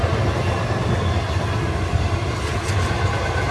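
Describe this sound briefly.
Container freight wagons rolling past on the rails in a steady rumble, with occasional clicks and knocks from the wheels on the track.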